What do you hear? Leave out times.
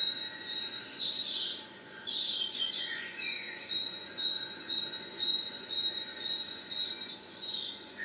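Songbirds singing.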